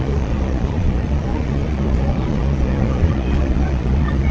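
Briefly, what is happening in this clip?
City street traffic noise with indistinct voices and a car horn honking, broken by three abrupt cuts.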